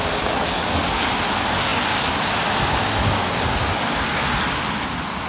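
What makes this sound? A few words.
street ambience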